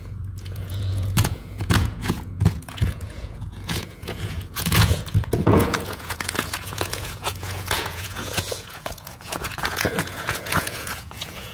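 A small taped cardboard package being torn open and its wrapping crinkled by hand, in irregular rips and rustles with the loudest tears about four and a half to five and a half seconds in.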